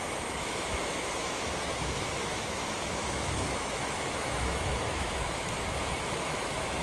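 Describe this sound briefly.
Steady rain pouring down in a heavy shower, an even hiss with some low rumble from gusts.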